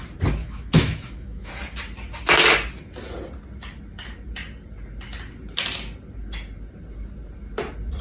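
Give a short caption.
Metal bow vise parts being handled and fitted onto a clamp base.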